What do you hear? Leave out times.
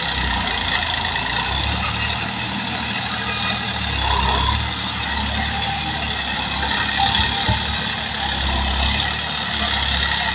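Farm tractor's diesel engine running steadily as it works a rear levelling blade through loose soil.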